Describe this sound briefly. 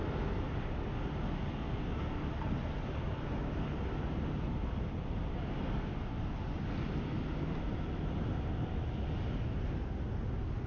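Steady noise of a moving vehicle on the road, a continuous rumble and hum with no pauses.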